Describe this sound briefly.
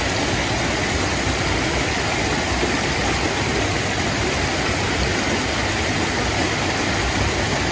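Shirogane Falls, a waterfall about 22 m high, pouring into its plunge pool with a steady rush of water.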